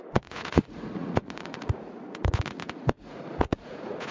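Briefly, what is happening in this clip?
Consumer fireworks going off.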